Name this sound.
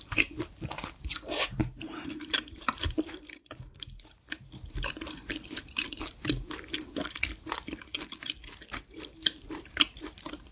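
eating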